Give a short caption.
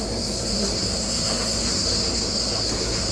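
Steady outdoor hillside ambience: an even, high-pitched hiss over a low rumble, with no distinct events.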